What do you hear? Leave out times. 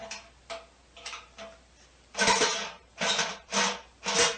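Hand tools and bolts clinking and rattling against the thin sheet-metal dust shield and bellhousing of a 727 transmission as the shield is fitted. Sharp metallic clanks come in irregular clusters, some with a brief ring.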